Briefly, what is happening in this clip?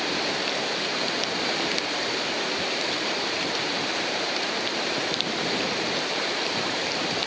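Whitewater of a river standing wave rushing steadily, a dense hiss of breaking water.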